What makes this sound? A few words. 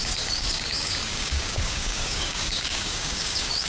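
bird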